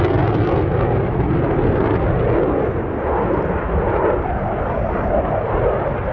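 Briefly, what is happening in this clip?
Mitsubishi F-15J Eagle fighter's twin F100 turbofan engines running loud and steady during a low display pass.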